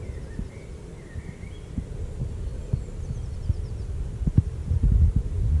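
Wind buffeting the microphone in a low rumble with irregular thumps, growing louder near the end. Faint bird chirps and a short high trill sound in the background.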